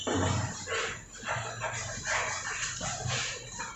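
Chalk scratching faintly on a blackboard as words are written, in short irregular strokes several times a second.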